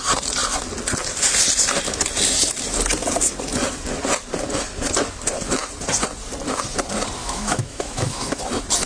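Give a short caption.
Soft freezer frost crunching as it is bitten and chewed, mixed with the crackle of a gloved hand squeezing and scooping handfuls of it, picked up close by a lapel microphone. The crunches come densely and without pause.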